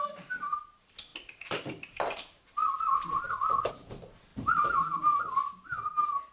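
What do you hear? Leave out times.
Vizsla puppies whining.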